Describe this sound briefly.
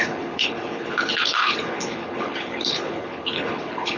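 Garlic bread pizza being chewed with the mouth open.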